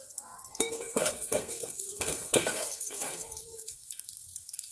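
A metal spoon clanking and scraping against an aluminium pot over the sizzle of a tadka: garlic, dried red chillies, lentils, mustard seeds and cumin frying in hot oil. A short loud rush comes near the end.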